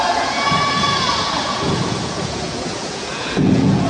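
Spectators cheering and shouting for the swimmers, several voices yelling over one another, with a sudden loud burst near the end.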